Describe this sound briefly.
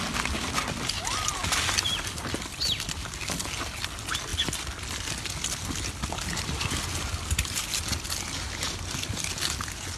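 A troop of macaques handling and eating food: a steady mix of rustling, crinkling and small clicks.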